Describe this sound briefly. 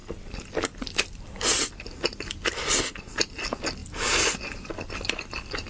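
Close-miked eating of saucy noodles: loud slurps and wet chewing with many small mouth clicks and smacks.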